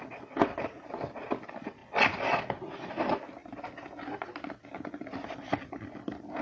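A cardboard box being handled and folded, with a tab pushed through a hole: irregular taps, knocks and rubbing of the cardboard, and a longer, louder rub about two seconds in.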